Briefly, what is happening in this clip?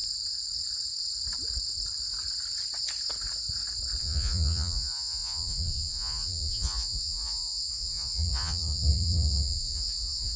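Insects calling in a steady, even high-pitched trill, with a few low rumbles coming and going.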